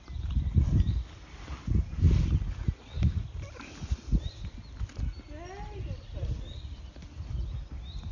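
Muffled footfalls of a pony walking on a loose arena surface, under irregular low rumbling that is strongest in the first half. Short high chirps come now and then in the second half.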